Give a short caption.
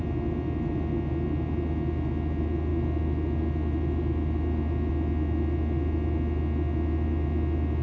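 Boeing 737-800 cabin noise from a seat beside the engine: the CFM56-7B turbofan running steadily in flight, a loud low rumble with several steady whining tones above it.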